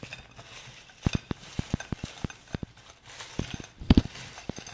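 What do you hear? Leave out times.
A hand rummaging through a bowl of crisp air-fried french fries.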